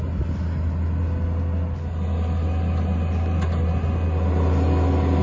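Compact track loader's diesel engine running steadily under load as the machine pushes and grades dirt with its blade, growing gradually louder as it comes close.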